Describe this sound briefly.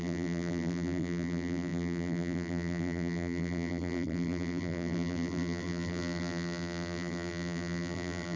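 Swiwin 170B model jet turbine heard from on board in flight, with air rushing past.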